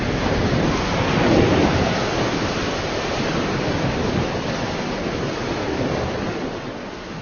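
A rushing wash of noise like surf, swelling about one and a half seconds in and then slowly fading out.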